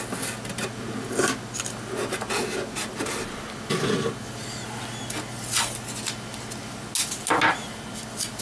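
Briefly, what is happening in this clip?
Masking tape and 3D-printed plastic parts being handled by hand: scattered soft clicks, taps and rustles.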